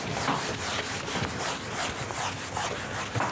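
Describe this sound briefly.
Whiteboard eraser rubbing back and forth across a whiteboard: a faint, steady run of quick scrubbing strokes as the board is wiped clean.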